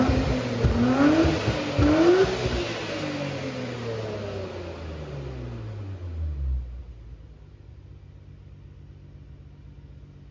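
Nissan Skyline GT-R V-Spec (BNR34)'s RB26DETT twin-turbo straight-six, breathing through a MINE's titanium Silence VX Pro muffler, front pipe and metal catalyst, free-revved in three quick blips. The revs then fall away and, about six and a half seconds in, it settles to a steady, quieter idle.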